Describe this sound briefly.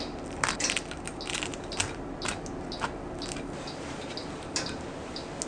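A metal spoon stirs and scrapes a thick egg, avocado and mayonnaise mixture in a glass bowl, clicking against the glass.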